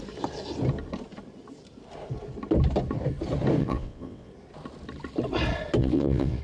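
Handling noises in a small rowboat as a hooked zander is reeled in and brought aboard: scattered clicks and knocks, a sudden loud knock about two and a half seconds in, and a louder cluster of rubbing and knocking around six seconds.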